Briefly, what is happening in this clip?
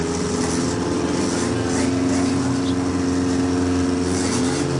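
Racing car engine idling steadily in the paddock.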